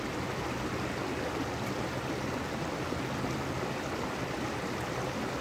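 Creek water running over rocks, a steady rush.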